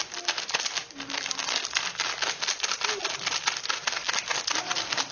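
Small plastic seasoning sachets from instant pancit canton being crinkled and squeezed open by hand: a dense, continuous crackling of thin packet film.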